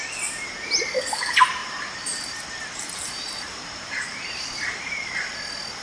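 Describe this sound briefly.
Birds calling and singing, with an evenly repeating high chirp throughout.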